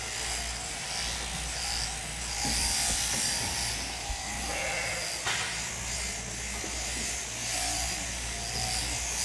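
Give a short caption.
Overhead-drive electric sheep-shearing handpieces running steadily as they clip the fleece off sheep, a constant high buzzing hiss over a low machine hum.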